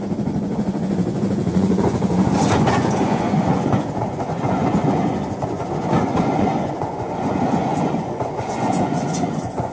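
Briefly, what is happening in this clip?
00 gauge model train running along the track: a steady rumble from the wheels, with scattered clicks as they pass over the rail joints.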